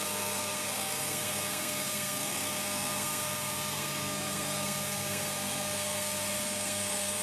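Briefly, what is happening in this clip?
A few light knocks and clicks as the sanding table is fitted.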